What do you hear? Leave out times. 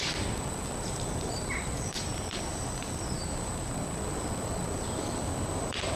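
Burning thatch and timber crackling.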